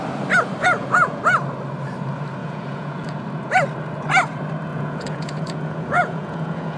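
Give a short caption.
Small dog yapping as it chases a bicycle.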